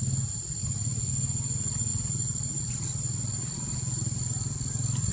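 A steady low engine rumble with rapid even pulsing, and a steady high-pitched drone above it.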